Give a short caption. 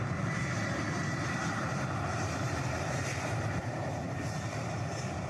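Boeing 737-800's CFM56 jet engines spooling up for the takeoff roll.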